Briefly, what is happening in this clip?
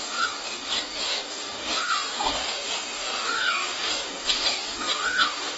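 Rural outdoor ambience.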